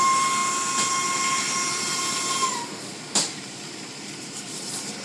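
Automatic car wash machinery heard from inside the car: a steady high whine over the hiss of water spray and cloth brushes. The whine drops away about two and a half seconds in, followed by a single sharp knock.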